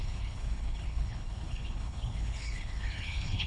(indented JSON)
{
  "title": "Maribor, Studenski gozd - forest ambience",
  "date": "2012-05-30 13:30:00",
  "description": "Maribor Studenski forest ambience. cars everwhere.\n(SD702 DPA4060)",
  "latitude": "46.56",
  "longitude": "15.61",
  "altitude": "280",
  "timezone": "Europe/Ljubljana"
}